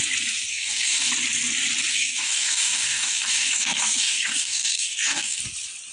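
Water showering from the rose of a plastic watering can onto a bed of coriander, a steady hiss that fades near the end.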